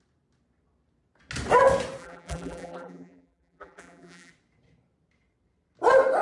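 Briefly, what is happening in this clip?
A dog barking and whining in loud separate calls.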